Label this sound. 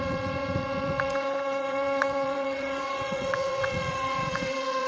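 RC plane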